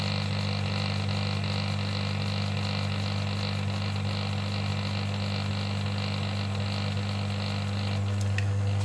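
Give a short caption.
Electric motor of a homemade belt-driven cartridge case trimmer running with a strong steady hum while a brass case is trimmed by its four-flute end mill.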